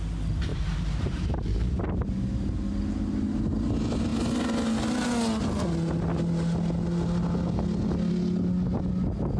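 Renault Clio RS hatchback engines accelerating hard. The pitch climbs for a few seconds, drops sharply at an upshift about five and a half seconds in, then holds steady as the cars run by.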